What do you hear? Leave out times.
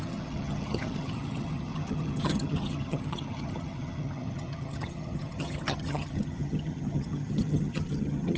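A small boat's motor running steadily under way, with water washing and splashing along the hull.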